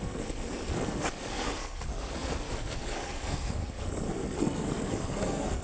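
Loud, steady wind buffeting on a camera microphone, rushing air from riding down a snow slope on a snowboard.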